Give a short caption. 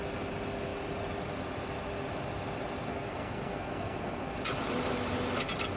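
Steady simulated engine and airflow noise in a Boeing 737 full flight simulator cockpit on final approach, with a constant hum.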